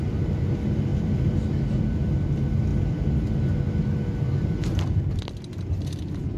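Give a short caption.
Jet airliner cabin noise on the runway after landing: a loud low rumble of the engines and the wheels rolling.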